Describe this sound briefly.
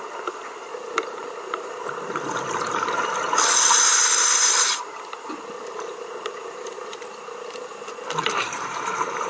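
Scuba diver's regulator breathing underwater.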